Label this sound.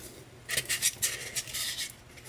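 paper napkin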